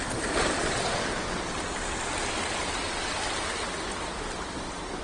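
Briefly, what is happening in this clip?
Water washing against the rocks of a jetty, the wash swelling and easing in waves.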